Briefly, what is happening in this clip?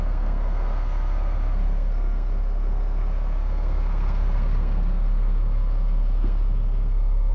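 2000 Chevrolet rollback truck's engine idling steadily.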